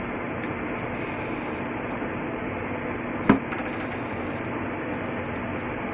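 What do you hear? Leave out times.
Steady, even hiss.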